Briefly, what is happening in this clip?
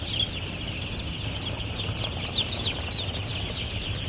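A large flock of young chicks peeping all at once, a dense high chorus of countless overlapping chirps, with a low steady hum underneath.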